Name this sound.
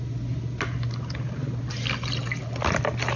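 pouring water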